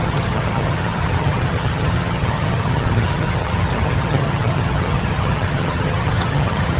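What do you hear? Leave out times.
Steady rush of river water with a low, even rumble underneath.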